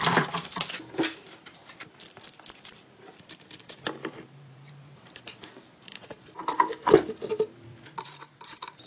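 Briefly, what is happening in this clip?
Hand tools working on an old motorcycle engine: short metallic clicks, clinks and scrapes of a wrench and a socket on bolts, in separate bursts with quiet gaps between them.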